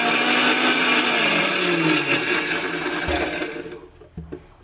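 Electric mixer grinder running a short burst to lightly crush whole garlic cloves with coarsely ground fennel seeds in its small steel jar. It runs loud and steady, then is switched off and winds down to quiet at about four seconds in.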